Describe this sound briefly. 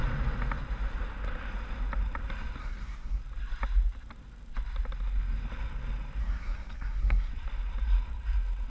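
Skis hissing and swishing through deep powder snow in a run of turns, over a heavy wind rumble on a helmet-mounted camera's microphone.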